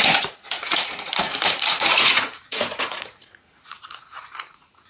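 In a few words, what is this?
packaging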